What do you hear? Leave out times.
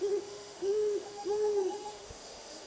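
Owls hooting.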